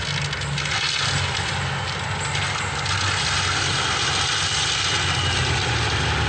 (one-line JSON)
{"title": "Rue Keyenbempt, Uccle, Belgique - deforestation during quarantine", "date": "2020-03-23 08:09:00", "latitude": "50.79", "longitude": "4.32", "altitude": "30", "timezone": "Europe/Brussels"}